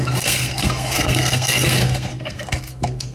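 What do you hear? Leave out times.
Foil candy wrappers crinkling and rustling in bursts.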